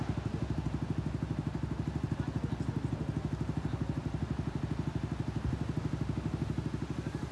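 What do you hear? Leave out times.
A road vehicle's engine idling with a steady, rapid low throb.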